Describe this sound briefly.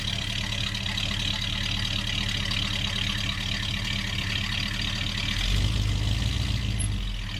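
A 1957 Chevrolet's engine idling steadily as the car backs down the car-carrier ramps.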